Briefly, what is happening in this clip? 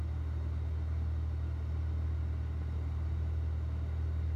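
Steady low rumble of a vehicle driving off-road at an even pace, with no revving.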